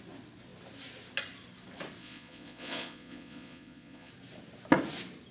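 A pair of kama swung through a kata: soft swishes of the weapons and uniform cutting the air, a sharp click about one and a half seconds in, and a loud sharp clack near the end.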